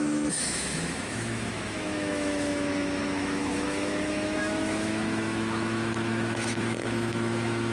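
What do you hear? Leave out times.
Small air pump of a pneumatic finger-rehabilitation glove running with a steady, pitched hum as it works the bellow actuators that flex and open the fingers.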